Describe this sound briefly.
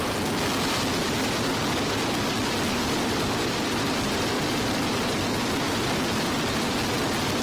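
Aerial fireworks display at full intensity.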